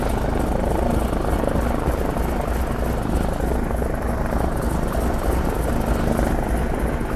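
Grumman Goose's left nine-cylinder radial engine running steadily at idle, heard from inside the cockpit as an even, low drone.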